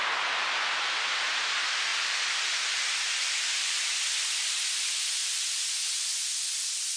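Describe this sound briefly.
Stereo test signal for phantom-centre stability: a band of noise, the same in both channels, sweeping slowly upward in pitch at a steady level.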